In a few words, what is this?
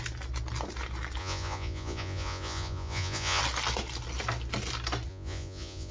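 packaging wrap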